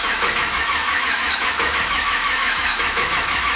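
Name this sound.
engine starter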